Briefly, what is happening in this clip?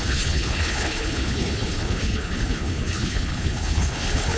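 Covered hopper cars of a freight train rolling past: a steady low rumble of steel wheels on the rails, with irregular clicks and clatter from the wheels and couplers.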